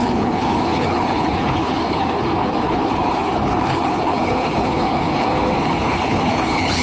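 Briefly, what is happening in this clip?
Onboard sound of a radio-controlled drift car lapping a track: a steady mix of electric motor and drivetrain whine with the hard tyres sliding on the smooth floor.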